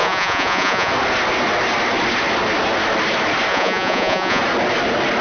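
Jet noise from an RAF F-4 Phantom's twin Rolls-Royce Spey turbofans, loud and steady as the fighter flies its display overhead.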